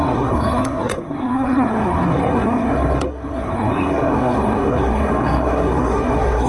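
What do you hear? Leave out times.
Steady background rumble and hiss, with four sharp metallic clicks and knocks from the steel parts of an IZh-27 shotgun being handled during field-stripping.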